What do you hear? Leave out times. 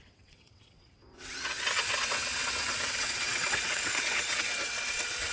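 Cordless drill driving a paddle mixer in a plastic bucket, mixing lime plaster with water.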